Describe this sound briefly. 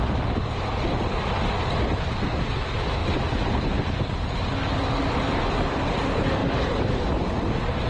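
Wind rushing over the camera microphone of a bicycle moving at about 42 km/h, a loud steady rumble. The hum of motor traffic on the highway comes through at times.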